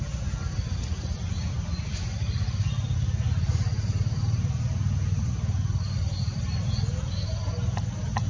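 Outdoor ambience: a steady high drone of insects, with a few faint chirps, over a low rumble of wind on the microphone.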